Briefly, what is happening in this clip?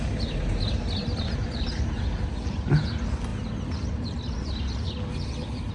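Small birds chirping: many short, high, falling chirps repeating throughout, over a steady low rumble.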